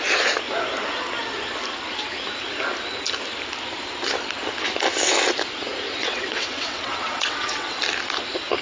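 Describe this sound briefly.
Close-up eating sounds of someone chewing pork curry and rice by hand: sharp mouth clicks and smacks at irregular intervals, about a dozen, over a steady faint high hiss.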